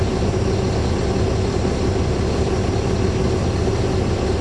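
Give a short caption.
A Caterpillar C13 ACERT inline-six diesel engine running steadily with its engine cooling fans on, heard from the rear seats inside the bus as a dense, even drone.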